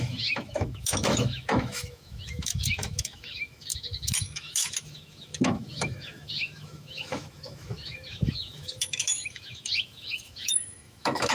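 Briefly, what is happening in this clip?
Socket ratchet clicking in short runs, with scattered clinks and knocks of metal tools as bolts are worked loose.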